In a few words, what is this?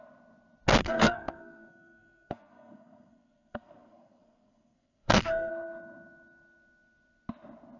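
shotgun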